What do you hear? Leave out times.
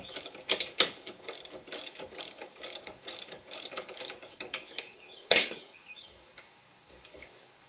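Socket ratchet clicking in short runs as the rear brake caliper's mounting bolts are undone.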